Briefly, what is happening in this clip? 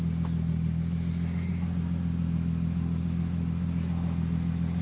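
Single-turbo Toyota Supra inline-six engine idling steadily, heard from inside the cabin.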